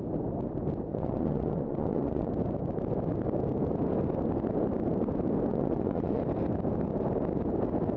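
Steady rush of wind buffeting the microphone of a helmet-mounted camera as a skier glides downhill, mixed with the skis sliding over packed snow.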